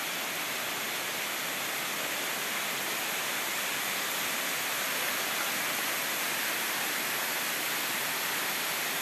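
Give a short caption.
The Nikhaloy waterfall: a steady, even rush of falling water that slowly grows a little louder.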